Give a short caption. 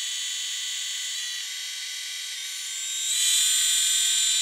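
Radio-controlled helicopter in flight.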